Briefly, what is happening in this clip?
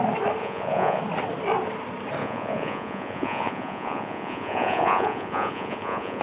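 A dog barking and yipping in short, repeated bursts as it plays at an old car tyre.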